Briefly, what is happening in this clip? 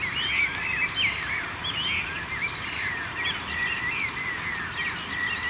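Many small birds chirping and twittering together: a dense, continuous chorus of short high calls over low steady background noise.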